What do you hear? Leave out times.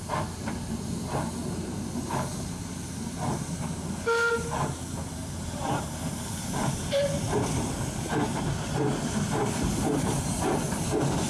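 Two small industrial steam tank locomotives starting away and passing close by, with steam hissing from the cylinders.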